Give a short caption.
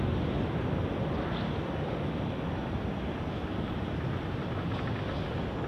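Rolls-Royce Trent 700 jet engines of an Airbus A330-200 on its climb-out after takeoff: a loud roar that slowly fades as the aircraft climbs away.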